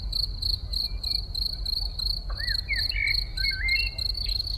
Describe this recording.
Vor mehr als 14 Jahren: / More than 14 years ago: Frühsommerszene in einem kleinen Dorf in der Nähe des Bodensees: Feldgrille, Amseln, Kirchenglocken, Stimmen und einige Autos im Hintergrund. Early summer scene in a small village near Lake Constance: Field cricket, blackbirds, church bells, voices and some cars in the background. (Edirol R1, OKM I)